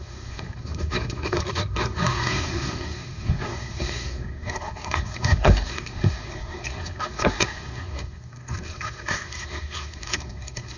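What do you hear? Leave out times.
Kitchen handling noise: scattered knocks, clicks and scraping of utensils and cookware.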